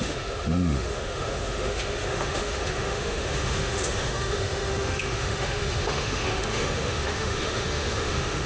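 Steady low background noise with no clear pitch, with a short hummed 'mm' from the man eating about a second in and a few light ticks of a utensil against a bowl.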